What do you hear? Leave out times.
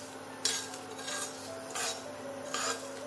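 A spatula stirring and scraping whole coriander seeds, cumin seeds and dried red chillies around a hot, dry nonstick kadai as they dry-roast, with irregular clicks and taps of the spatula on the pan.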